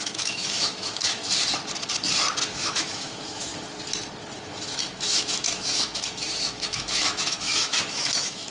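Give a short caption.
Scissors cutting long strips from a sheet of green paper: runs of quick crisp snips, with short pauses between cuts.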